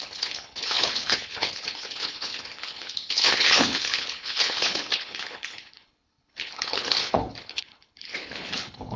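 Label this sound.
plastic wrapping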